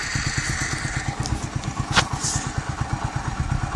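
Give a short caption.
Small motorcycle engine running while being ridden, a fast, steady low-pitched putter of firing pulses.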